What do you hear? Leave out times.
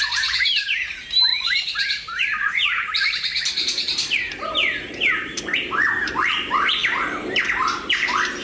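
White-rumped shamas (murai batu) singing: a dense, unbroken stream of overlapping rapid whistles, trills and harsh chattering notes.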